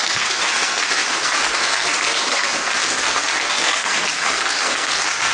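A group of people clapping: steady, dense applause.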